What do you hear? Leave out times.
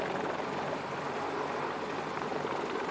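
CH-53E Super Stallion heavy-lift helicopter hovering close by with a slung load, its three turboshaft engines and main rotor making a steady, loud drone.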